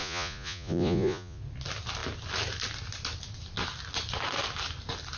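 Plastic packaging bag crinkling and rustling in irregular bursts as it is handled and cut open, with a short pause about one and a half seconds in.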